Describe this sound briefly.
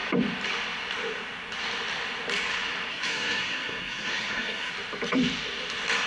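Hockey pucks being hit on an indoor ice rink.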